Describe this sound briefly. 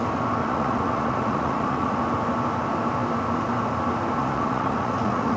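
Furnace blower motor running with a steady hum and a higher whine. This is the sound of a failing blower, which the installer calls a very bad blower.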